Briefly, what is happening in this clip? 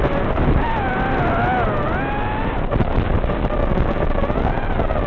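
FPV racing quadcopter's brushless motors and propellers whining, their pitch sweeping up and down with throttle, over heavy rushing wind noise.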